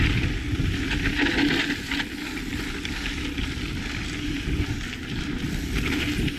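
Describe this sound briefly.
Lapierre Zesty mountain bike riding along a dirt trail: tyres rolling over the ground with uneven rumble and scattered rattles and knocks from the bike, with wind noise on the microphone.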